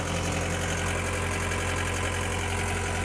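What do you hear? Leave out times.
John Deere 317 skid steer's diesel engine running steadily, heard close up at the engine bay.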